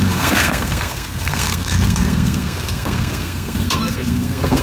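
Toyota Tacoma pickup's engine running at low revs as it crawls over rocks, with scattered sharp cracks and crunches of rock under the tyres.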